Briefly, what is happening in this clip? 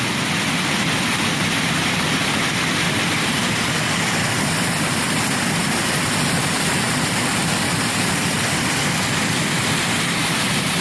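Small creek waterfall: muddy water pouring over a low ledge into a foaming pool, giving a steady, unbroken rushing sound.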